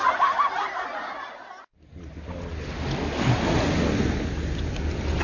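Fading laughter that cuts off about two seconds in, then wind and sea noise from a small outrigger fishing boat on open water, with the low steady hum of the boat's engine underneath.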